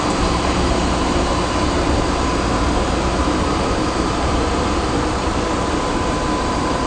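Steady mechanical running noise, a constant hiss and hum with a faint steady whine, unchanged throughout.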